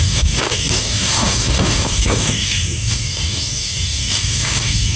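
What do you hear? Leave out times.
Irregular rustling and crackling of dry leaf litter and twigs on a forest floor, from footsteps and hands searching for termite mushrooms. A steady high hiss lies underneath.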